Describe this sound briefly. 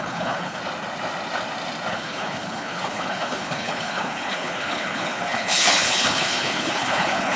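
Severn Lamb 3 ft gauge diesel locomotive and its carriages running past along the pier platform: a steady mix of engine and wheel-on-rail noise, growing louder to a peak as the locomotive draws level.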